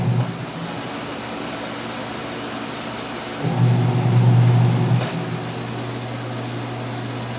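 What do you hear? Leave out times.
A single short beep from a washing machine's universal control panel as a button is pressed.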